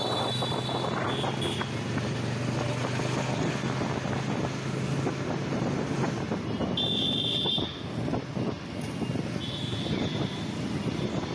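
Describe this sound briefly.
Motorcycle ride through city traffic: the engine runs steadily under road noise, while vehicle horns give several short toots along the way.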